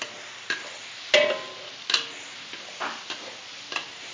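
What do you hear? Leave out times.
Metal ladle scraping and clanking against a large metal wok as it stirs ground chili sambal paste, with a steady sizzle of the paste frying underneath.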